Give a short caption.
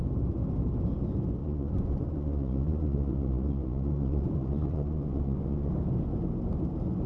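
Steady in-cabin driving noise of a GAZ M-20 Pobeda, with its rear axle's cyclic hum that rises and falls with road speed, even on overrun, and which the owner likens to a steam locomotive.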